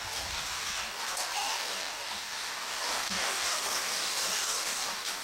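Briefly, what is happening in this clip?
Steady rushing hiss of outdoor ambience, with faint voices now and then.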